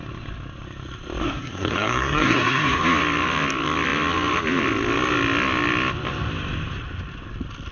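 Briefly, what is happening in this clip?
Dirt bike engine, heard from on board, revving up and down in several long surges as the bike rides over a rough field.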